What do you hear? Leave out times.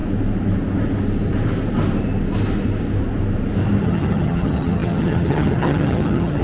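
Steady hum of meat-processing-plant machinery, with a few scattered knocks and clatters from handling.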